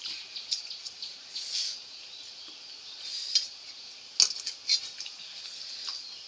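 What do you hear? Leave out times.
Small birds chirping rapidly and continuously in short, quick notes.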